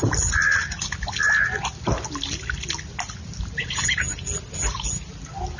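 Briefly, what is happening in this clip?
Ducks foraging in a muddy rice paddy: soft calls and quick runs of short high chirps.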